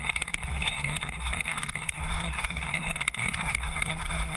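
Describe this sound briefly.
BMW F800GS motorcycle's parallel-twin engine running steadily while riding on a gravel track.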